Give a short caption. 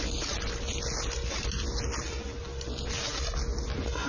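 Disposable plastic glove crinkling, with small scattered metal clicks as a chain tool is worked on a road-bike chain to push out a pin.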